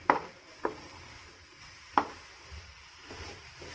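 Wooden spatula stirring chopped plantain with melted sugar and coconut in a nonstick frying pan, three sharp taps of the spatula against the pan over a faint sizzle.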